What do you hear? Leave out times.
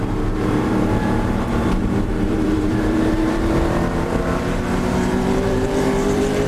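Porsche 911 SC's air-cooled 3.0-litre flat-six under hard racing acceleration, heard from inside the cabin.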